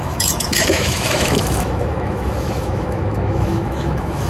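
Wet magnet-fishing rope hauled up hand over hand from the water, with water dripping and sloshing. There are a few sharp knocks in the first second.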